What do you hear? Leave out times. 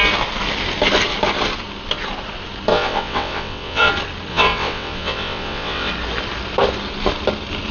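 Blended green chilli, onion and garlic paste sizzling softly as it fries in oil in a wok, while a metal spatula stirs it and clinks sharply against the pan now and then, about half a dozen times.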